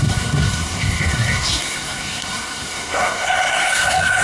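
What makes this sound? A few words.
rooster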